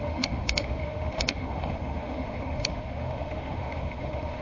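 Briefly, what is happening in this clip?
Riding noise from a bike-mounted camera on a moving mountain bike: wind buffeting the microphone over a steady low rumble of the ride.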